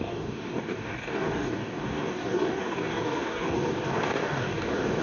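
Skateboard wheels rolling over rough asphalt, a steady rolling rumble that grows gradually louder as the board comes closer.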